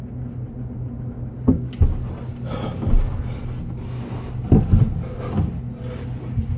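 Scattered knocks, bumps and rustles of handling around a kitchen sink cabinet as the new faucet is worked into place, over a steady low hum.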